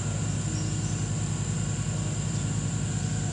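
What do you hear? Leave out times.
An engine running steadily, a low drone with rapid even pulsing.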